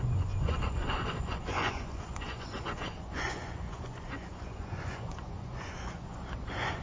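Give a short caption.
A person walking over grass and leaf litter with a body-worn camera: a low steady rumble on the microphone with a few soft footstep scuffs.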